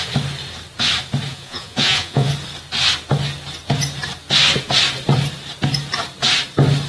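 Hand pressing and spreading jowar roti dough on a wooden board, a soft rubbing stroke with a light knock about twice a second as the dough is worked round.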